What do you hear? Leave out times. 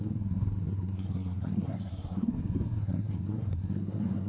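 Royal Enfield motorcycle engine running steadily at low road speed, a rhythmic exhaust note throughout.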